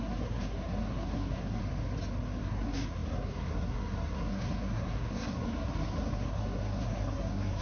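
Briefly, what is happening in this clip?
Punni combine harvester running close by while cutting soybeans: a loud, steady engine and machinery drone, with scattered sharp clicks.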